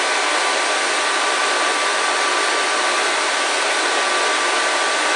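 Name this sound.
background noise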